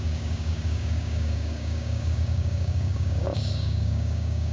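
Diesel engine of a loaded Isuzu light truck pulling up a steep climb: a steady low rumble, with a brief sharp sound near three and a half seconds in.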